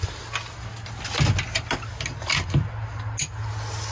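A handful of sharp knocks and clicks, the loudest about one and a half seconds in, as a wooden chicken coop door is handled and swung open, over a low steady hum.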